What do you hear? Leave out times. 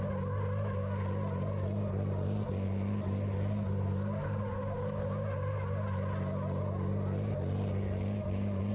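Volkswagen Constellation truck's diesel engine held at steady revs while its rear tyres squeal and skid through continuous donuts. The engine note and the wavering tyre squeal run together without a break.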